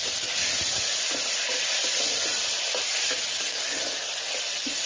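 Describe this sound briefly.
Chopped tomatoes and onions sizzling in hot mustard oil in an aluminium pressure cooker, a steady frying hiss, stirred with a wooden spatula that knocks and scrapes against the pot now and then.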